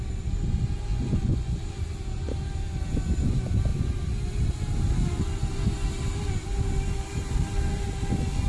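7-inch FPV quadcopter's motors and propellers whining steadily as it flies low, the pitch wavering slightly, over a gusty low rumble.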